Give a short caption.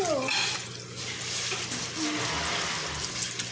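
Tap water running steadily into a laundry sink as a child's hair is rinsed under the stream.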